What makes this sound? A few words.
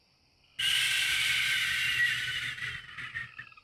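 breath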